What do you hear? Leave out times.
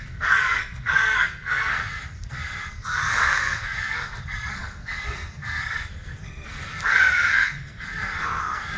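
Crows cawing over and over, short calls in quick runs, with a small songbird's high thin calls and a brief trill now and then.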